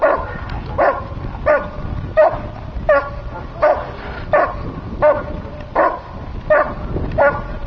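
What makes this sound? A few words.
dog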